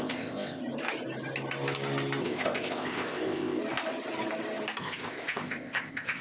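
Woodcarving chisel working a wooden panel by hand: a run of sharp clicks and knocks as the blade cuts and pries out chips, over a low hum that fades out about halfway through.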